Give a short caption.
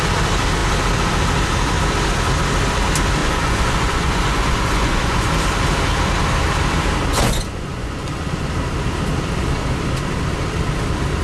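A Hitachi 350H hydraulic excavator's diesel engine running under load as it digs and loads a dump truck, with the truck's diesel running alongside.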